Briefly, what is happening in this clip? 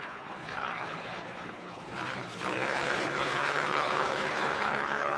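Racing motorcycles accelerating hard past on a circuit, one after another. The engines rev up through the gears with clear upshifts, in several loud passes with quieter engine sound in between.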